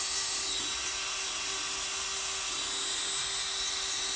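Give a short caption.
Electric nail drill (e-file) running at a steady speed, its bit working along the cuticle of a fingernail during a hardware manicure. It gives an even, unchanging hum with a light hiss.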